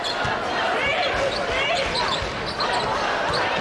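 A basketball being dribbled on a hardwood court during live play, with arena crowd noise and shouting voices around it.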